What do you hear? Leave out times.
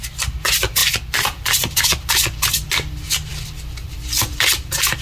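Tarot cards being shuffled by hand.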